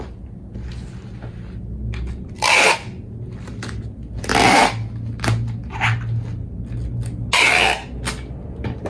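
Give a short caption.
Packing tape being pulled off a handheld tape dispenser in about a dozen short, loud rips, as tape is run over a bubble-wrapped box.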